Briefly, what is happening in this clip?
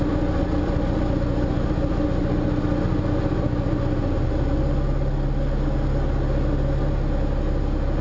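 Single-engine Diamond light aircraft's piston engine and propeller droning steadily, heard inside the cockpit, at reduced power on final approach to land.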